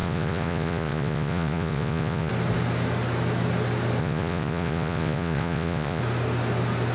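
Steady low hum with an even background hiss, unchanging throughout.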